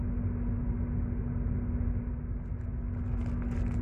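Steady hum of a running motor: one constant low tone over a rumble underneath. A few light handling clicks come in about two and a half seconds in.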